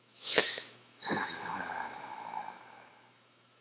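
A man's short, sharp nasal burst about half a second in, followed by a longer voiced, non-speech sound that lasts about two seconds and fades out.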